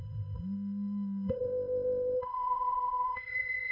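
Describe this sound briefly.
Audio line-up test tones.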